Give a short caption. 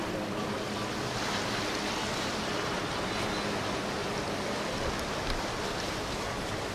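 Beneteau Gran Turismo 44 motor yacht cruising past: a steady rush of water from its bow wave and wake over a low, steady engine drone.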